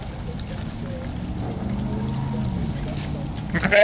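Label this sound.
sheep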